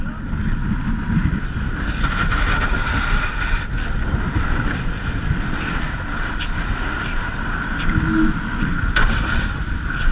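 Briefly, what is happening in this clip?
Wind buffeting the microphone with a low rumble, over a steady high-pitched whine, broken by scattered short knocks.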